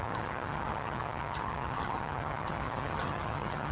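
Steady drone of traffic on a nearby highway, with a few light footsteps crunching on a dry dirt path.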